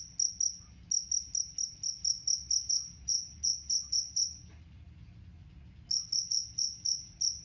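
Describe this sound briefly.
Male two-spotted field cricket (jangkrik kalung) singing, rubbing its raised forewings together.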